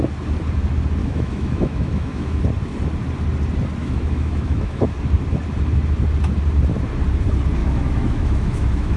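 Wind buffeting the microphone: a steady low rumble with a few short gusty thumps.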